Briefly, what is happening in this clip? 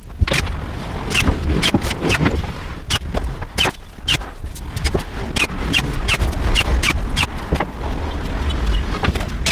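Wooden cabinet panels being handled and set in place: repeated knocks, bumps and scrapes of board on board.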